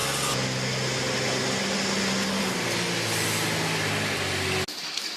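Small engine of a ride-on feed-pushing barn sweeper with a rotating brush, running steadily. Its pitch drops a little about two and a half seconds in, and the sound cuts off suddenly near the end.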